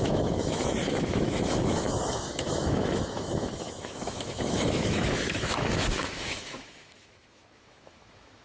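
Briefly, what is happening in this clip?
Loud rustling and buffeting of tent fabric against the camera's microphone in two long spells, with a few sharp knocks, as the tent with the camera inside is knocked over and tumbled.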